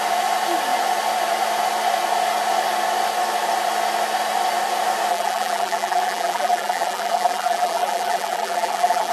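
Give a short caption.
Hair dryer running steadily with an even whine.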